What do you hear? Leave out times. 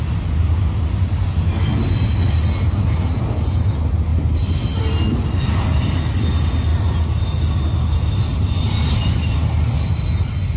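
Double-stack intermodal container cars of a freight train rolling steadily past on the rails: a continuous low rumble, with high wheel squeals coming and going.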